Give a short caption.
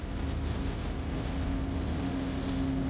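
Small rescue boat's engine running over rushing water and wind noise.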